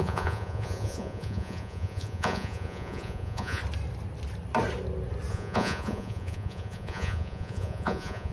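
Spatula stirring and tossing french beans and pork in curry sauce in a wok, with five or six sharp knocks of the spatula against the pan, the loudest about four and a half seconds in, over a steady low hum.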